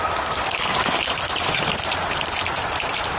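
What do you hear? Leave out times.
Water faintly trickling and dripping from a newly installed frost-free hose hydrant as the hot water first runs through it: it leaks at the faucet until pressure builds and the valve seals.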